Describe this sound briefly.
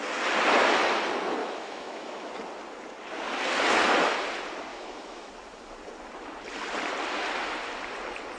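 Atlantic surf breaking on a sandy beach.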